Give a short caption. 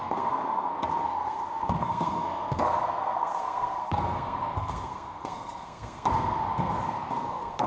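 Racquetball rally in an enclosed court: repeated sharp smacks of the ball off racquets and walls, echoing in the court, over a steady hum.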